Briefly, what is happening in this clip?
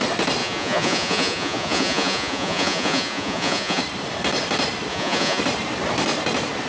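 Freight wagons passing over jointed rail, their wheels giving a rhythmic clickety-clack at every rail joint.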